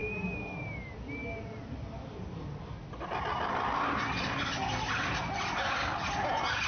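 A man's imitation hawk call, a high thin call in three parts, the long middle one falling at its end. About three seconds in, red-ruffed lemurs break into a loud squealing alarm chorus, their reaction to the predator call, which keeps going after that.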